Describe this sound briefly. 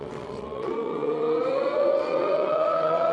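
Wrestling crowd voices holding one long note that slowly rises in pitch, building while a wrestler is held upside down in a stalling vertical suplex.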